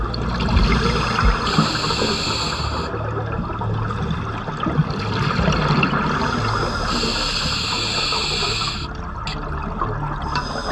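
Underwater bubbling of a scuba diver's exhaled breath, two exhalations about five seconds apart, over a steady low hum.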